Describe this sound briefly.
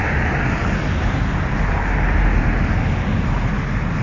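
Steady wind noise on the microphone outdoors in the snow: a low rumble under an even hiss.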